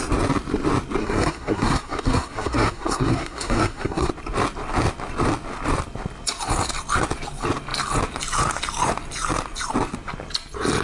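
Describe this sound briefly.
Close-up crunching and chewing of frozen milk ice: dense, sharp crackles as bites break off pieces and the teeth grind them.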